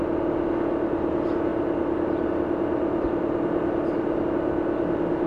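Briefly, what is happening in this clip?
A steady low hum that holds one pitch without let-up.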